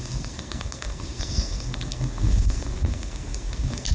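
Nintendo Switch buttons clicking faintly and irregularly as a game is played, with a couple of soft low thumps a little past halfway.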